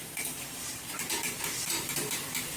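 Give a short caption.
Chicken karahi sizzling and bubbling in steel woks over gas burners, with a spatula scraping and clinking against the wok as it is stirred.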